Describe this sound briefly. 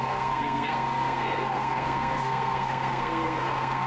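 Steady mechanical drone of commercial kitchen ventilation: a constant low hum with a steady higher tone over it, and faint voices underneath.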